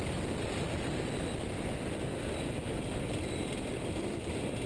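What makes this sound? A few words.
dragster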